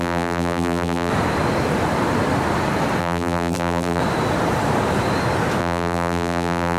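Steady, even rushing background noise outdoors, with a couple of faint clicks about three and a half seconds in.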